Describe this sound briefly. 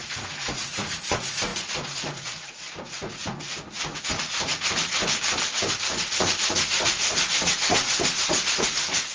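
Hands rubbing rapidly over a big, taut latex punchball, a fast scratchy rhythm. A few separate rubs come first.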